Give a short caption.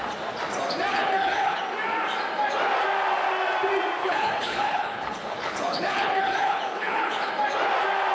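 Live basketball play on a hardwood court: the ball bouncing, with players' and spectators' voices calling out, echoing in a large sports hall.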